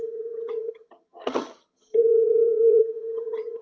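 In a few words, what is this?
telephone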